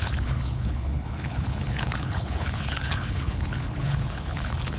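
Hands squeezing and crumbling lumps of wet sand-cement mud in a basin of muddy water: wet squelching and splashing with scattered small crackles, over a steady low rumble.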